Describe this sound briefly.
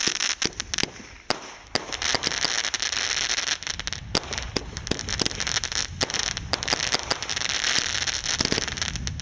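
Fireworks going off on the ground.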